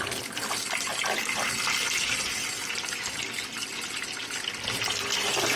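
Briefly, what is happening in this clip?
Kitchen sink tap running, a steady rush of water splashing down.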